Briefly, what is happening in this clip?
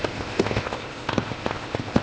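Rain falling.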